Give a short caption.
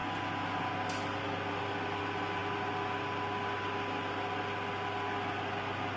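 Steady hum of machine-shop machinery running, electric motor tones over a constant drone.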